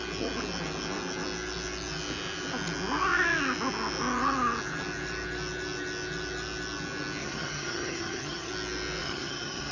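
A cat yowls once, drawn out and rising then falling in pitch, about two and a half seconds in, then gives a shorter cry right after, while restrained for trimming of its matted coat. A small electric clipper hums steadily in the background.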